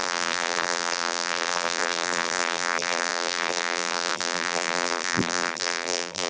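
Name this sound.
applause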